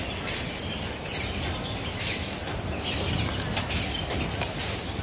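Outdoor ambience: a steady low rumble with several brief rustling noises, and a few faint bird chirps.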